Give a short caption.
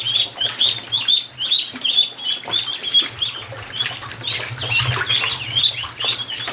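A flock of about fifty ducklings peeping constantly and all together, a dense chorus of short high chirps.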